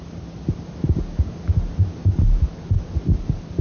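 Steady electrical hum on an old tape recording, with a scatter of soft, irregular low thumps.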